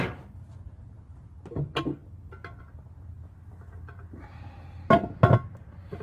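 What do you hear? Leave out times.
Cast iron lid of a 14-inch Camp Chef Dutch oven clanking as it is handled with a metal lid lifter and set down on the pot: a few separate metallic knocks and clunks with pauses between them.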